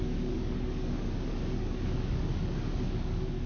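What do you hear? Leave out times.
Heavy ocean surf: large waves breaking and washing in, a loud, steady rushing noise with no distinct separate crashes.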